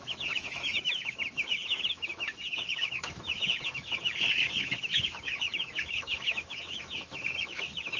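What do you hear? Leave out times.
A flock of two-week-old Cornish Cross broiler chicks peeping continuously, many high, short chirps overlapping.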